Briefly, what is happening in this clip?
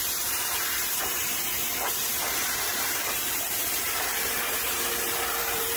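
High-pressure water jet from a pressure washer wand hissing steadily against weathered wooden fence boards as it strips off the grey grime, with a faint steady whine underneath.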